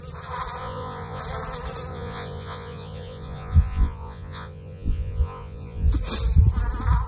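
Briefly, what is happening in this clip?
Honeybees buzzing as they forage in and around a cactus flower, their hum wavering up and down in pitch.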